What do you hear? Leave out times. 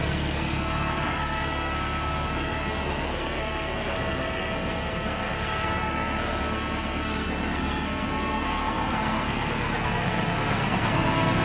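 CAT M315F wheeled excavator's diesel engine idling steadily.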